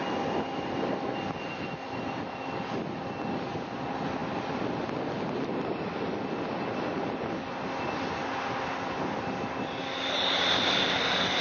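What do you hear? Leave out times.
F-16 fighter jet engines on the runway.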